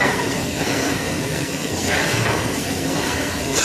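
About three short, sharp hissing breaths, near the start, in the middle and just before the end, typical of a boxer exhaling with each punch during close-range sparring. A low steady hum runs underneath.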